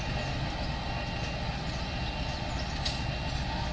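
Diesel-electric locomotive, a KAI CC 201, running its engine with a steady low rumble as it moves slowly along the track.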